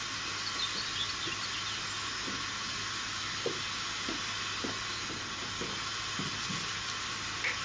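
Steady, even background hiss with a few faint soft knocks and a small click near the end; no gunshot.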